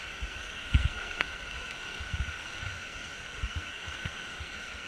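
Steady rush of river water heard from a raft, with scattered low thumps and one sharp click about a second in.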